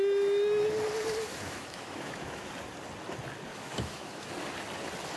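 A long held sung note with a slight upward glide ends about a second in, giving way to wind and waves on open sea, with a couple of faint knocks.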